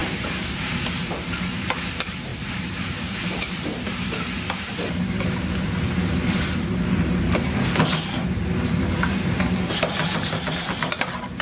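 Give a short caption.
Diced onion, potato, carrot and ham sizzling as they are stir-fried in a pan, with a spatula stirring and scraping the pan.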